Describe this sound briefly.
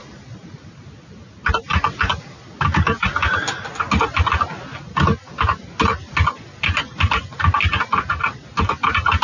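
Computer keyboard typing: bursts of quick keystroke clicks.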